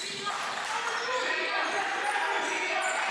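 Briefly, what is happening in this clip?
Basketball dribbled on a hardwood gym floor, amid the overlapping voices of players and spectators echoing in the gym.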